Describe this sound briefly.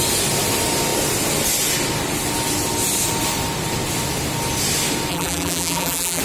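Industrial machinery running continuously with a loud, steady hiss and a faint steady whine.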